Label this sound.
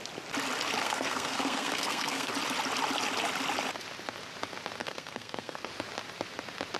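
rain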